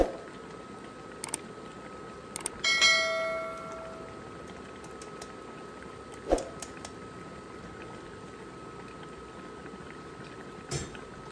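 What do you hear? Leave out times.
Broth simmering and bubbling in a wok.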